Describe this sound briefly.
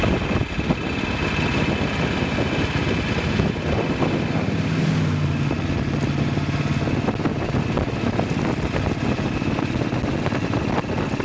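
BSA WM20 motorcycle's single-cylinder side-valve engine running on the move, over a steady rush of wind and tyre noise on the wet road.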